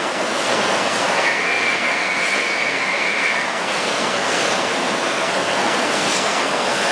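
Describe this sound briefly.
Biesse Skipper 100 CNC panel boring machine running amid factory noise: a steady mechanical rush with scattered clicks and knocks.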